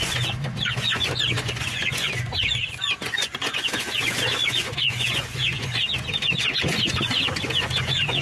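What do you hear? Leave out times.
A flock of free-range chickens clucking and calling continuously, many short high calls overlapping, with some rustling of plastic bags as feed is handled.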